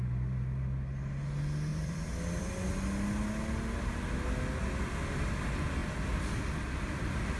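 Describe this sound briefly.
BMW 335i's N54 twin-turbo inline-six, with catless downpipes and a Borla exhaust, pulling hard under acceleration, its note rising steadily in pitch.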